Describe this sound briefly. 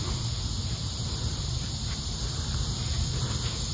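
Steady high-pitched outdoor hiss over a low rumble, with faint rustles of cut leafy tree branches being dragged and tugged across a lawn.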